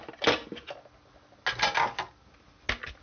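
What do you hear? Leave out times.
Hard plastic parts of a Bosch MCM62020GB food processor knocking and clattering as it is taken apart after dicing: the cutting disc taken out and the bowl lifted off the motor base.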